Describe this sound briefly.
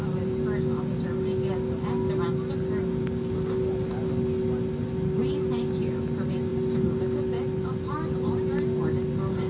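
Jet airliner engines heard from inside the cabin while taxiing: a steady hum with a strong held tone. Voices of people talking come and go in the background.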